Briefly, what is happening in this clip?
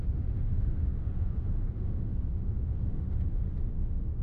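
Steady low drone of a Mercedes Actros truck cruising at motorway speed, with engine and tyre noise heard from inside the cab.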